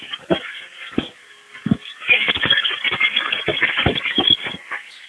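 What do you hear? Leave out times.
Pneumatic air motor on a Tri Tool 608SB clamshell lathe turning the rotating head slowly through its first rotation.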